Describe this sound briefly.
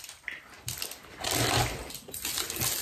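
Close-miked chewing of a mouthful of veggie burger.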